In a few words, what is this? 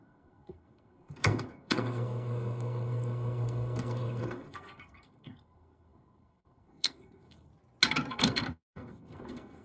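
espresso machine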